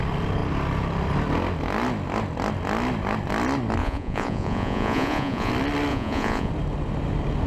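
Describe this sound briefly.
Honda TRX450ER sport quad's single-cylinder four-stroke engine, with a piped stock exhaust, running under way.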